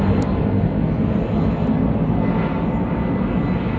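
Airbus A319 airliner's CFM56 turbofan engines at climb power just after takeoff, a steady low-pitched jet noise with a faint high whine as it passes overhead.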